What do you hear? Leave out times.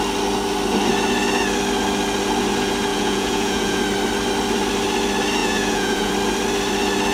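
Metal lathe running and turning a metal part, the tool cutting steadily over a constant motor and gear hum.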